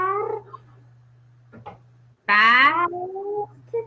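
A young boy's voice sounding out syllables with long drawn-out vowels, one ending about half a second in and a second rising in pitch near the middle, heard over a video call with a steady low hum underneath.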